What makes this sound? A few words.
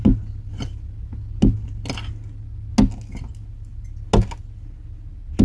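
hand tool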